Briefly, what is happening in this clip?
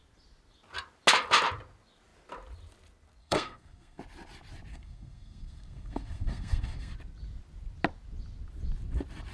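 Knife chopping vegetables on a wooden cutting board.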